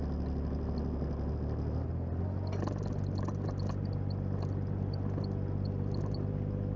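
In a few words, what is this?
excavator engine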